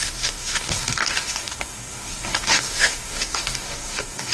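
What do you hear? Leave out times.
Cardboard box and packaging handled and opened by hand: faint scattered clicks, scrapes and rustles.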